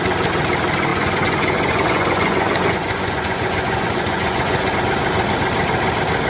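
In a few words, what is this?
engine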